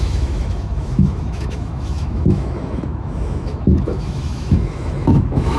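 Cut MDF panels being handled and shifted against each other: about five dull knocks, the loudest near the end.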